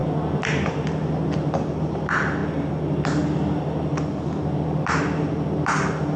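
Homemade slime being pressed and poked with the fingertips, giving off irregular sharp little pops and clicks, about eight of them, the loudest about two, four and a half and five and a half seconds in.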